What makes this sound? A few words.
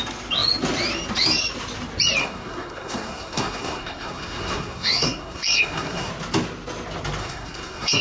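finch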